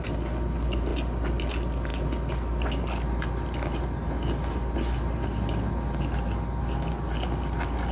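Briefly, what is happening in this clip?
Close-up chewing of grilled pork belly (liempo) and rice, with wet mouth sounds and sharp clicks now and then over a steady low hum.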